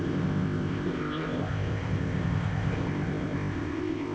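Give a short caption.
Fire pump engine running hard and driving a hose.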